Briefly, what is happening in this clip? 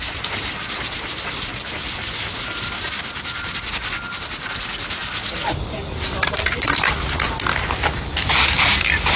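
A small metal hinge being rubbed clean by hand with an abrasive, a faint steady scrubbing.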